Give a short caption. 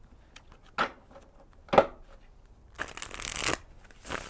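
A deck of tarot cards being shuffled by hand: a few sharp taps and snaps of the cards.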